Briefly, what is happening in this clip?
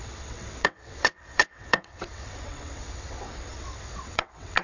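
Steel chisel driven into a log with a wooden mallet, cutting out a hole.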